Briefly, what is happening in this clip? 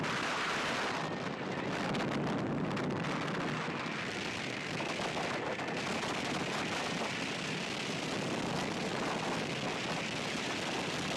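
Loud wind buffeting on the microphone of a Kawasaki Vulcan motorcycle at road speed, with the bike's engine and road noise underneath.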